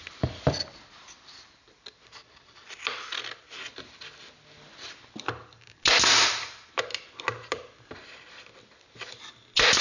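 Nail gun firing 3/4-inch nails into poplar trim molding: two sharp shots, about five and a half seconds in and again near the end, each trailing off over about half a second. Softer clicks and taps come in between.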